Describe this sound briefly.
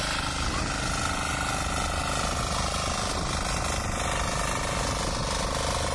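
Weima power weeder's single-cylinder diesel engine running steadily under load, driving its rear rotary tines through the soil, with a fast, even pulsing beat.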